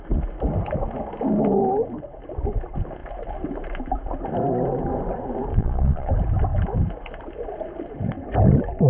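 Galapagos sea lions calling underwater: several wavering, muffled calls, the loudest about one and a half seconds in and again near the end, over steady water noise with scattered clicks.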